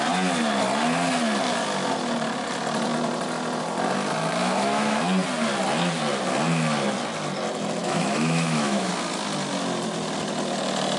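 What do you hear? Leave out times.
Revolver 70 model airplane's engine running as it taxis on the ground.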